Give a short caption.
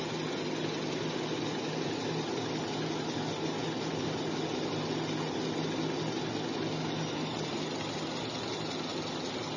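Steady drone of a running semi-automatic maxi-roll slitting and rewinding machine in a tissue-paper factory: a continuous motor hum with several steady low tones and no sharp knocks.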